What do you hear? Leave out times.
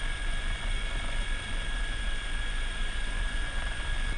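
Cabin noise of a UH-72A Lakota helicopter in flight, powered by twin turboshaft engines.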